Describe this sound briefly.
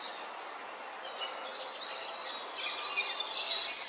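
Small birds chirping and trilling in short, rapid, high-pitched phrases that come again and again with brief pauses between, over a faint outdoor hiss.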